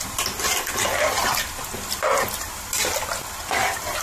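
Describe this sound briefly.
Metal ladle stirring chicken gravy in an aluminium pressure cooker pot: the liquid sloshes.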